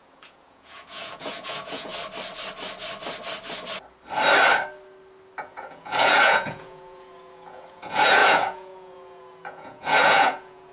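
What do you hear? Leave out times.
Hand file scraping across a steel knife blade clamped in a bench vise: a quick run of about a dozen short strokes.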